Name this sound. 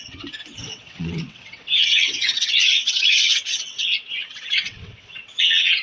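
budgerigar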